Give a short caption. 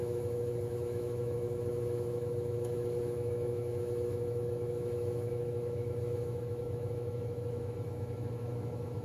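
Brastemp Baby BLK20 top-loading washing machine in its spin cycle, the tub spinning at speed with a steady motor hum and whine.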